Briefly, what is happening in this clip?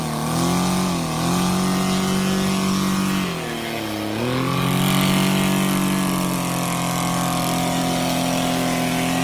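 Saito RD-450 four-stroke model aircraft engine, converted to spark ignition on petrol, running on its first run with a 24x10 wooden two-blade propeller.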